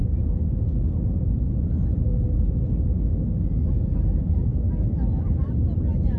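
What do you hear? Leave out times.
Airliner cabin noise.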